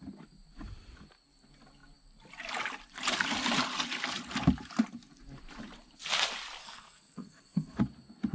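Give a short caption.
Stream water splashing and sloshing as a plastic container is dipped and pushed through it.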